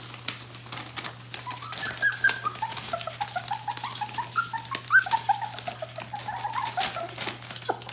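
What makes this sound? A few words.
puppy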